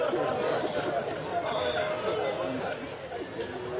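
Speech: a man speaking, with other voices chattering.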